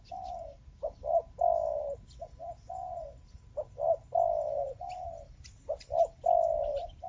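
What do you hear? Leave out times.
Spotted dove (tekukur) cooing over and over: short coo notes in phrases of several, separated by brief pauses.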